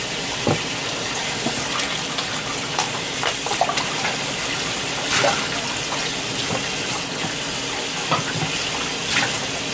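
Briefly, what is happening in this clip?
Water running from a kitchen spray hose onto a wooden cutting board as it is scrubbed with a cloth, with scattered small splashes and knocks.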